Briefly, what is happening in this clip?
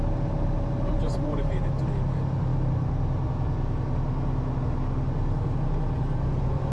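Semi truck's diesel engine running steadily at low speed, heard from inside the cab as the truck creeps forward.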